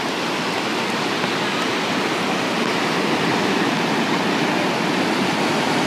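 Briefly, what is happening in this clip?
Steady rush of surf breaking along a sandy beach.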